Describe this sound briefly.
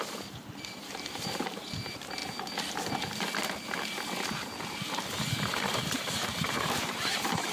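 Home-built 1:10 scale RC rock crawler driving through snow.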